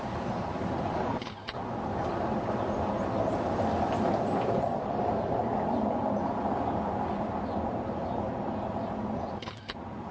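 Street traffic noise: a motor vehicle passing, swelling to its loudest in the middle and easing off, with two brief dropouts, one about a second in and one near the end.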